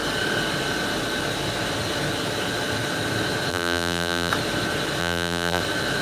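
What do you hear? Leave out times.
Tool and cutter grinder running steadily: an even hum with a constant high whine, broken by a few faint, light clicks.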